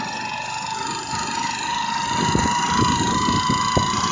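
Small motorcycle riding along a dirt street, its engine running with a steady high whine. Wind rumble on the microphone grows stronger about halfway through.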